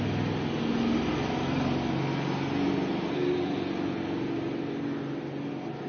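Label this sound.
vehicle engine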